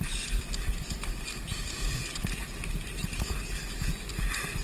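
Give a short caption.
Cross-country mountain bike rolling over a dirt forest trail: a low rumble from the ride, with irregular clicks and knocks as the bike rattles over the bumpy ground.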